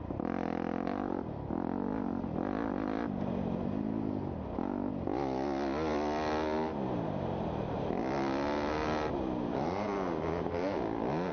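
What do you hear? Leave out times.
2017 Yamaha YZ250F's 250 cc four-stroke single-cylinder engine being ridden hard, its pitch rising and falling over and over as it revs up and shifts.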